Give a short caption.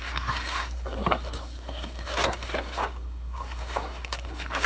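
Paper rustling and soft knocks as a hardcover picture book is handled, shut to show its cover and opened again, its pages turning, over a steady low hum.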